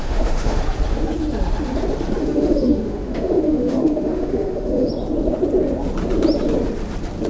Recorded with a Tascam DR-700 in a Discesa alla Piazzetta, APM PLAY IN workshop 2016. Third Day
Saluzzo CN, Italy